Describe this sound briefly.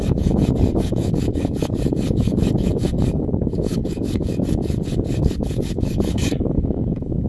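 Wood being sawn in quick, even strokes.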